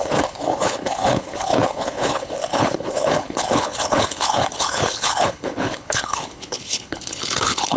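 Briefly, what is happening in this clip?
Freezer frost being bitten and chewed close to the microphone: dense, rapid crunching.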